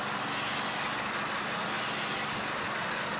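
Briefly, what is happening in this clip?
A Soviet Salut electric juicer (Penzmash SVPR-201) running with a loud, steady vibrating hum while whole tomatoes are pushed in and pulped.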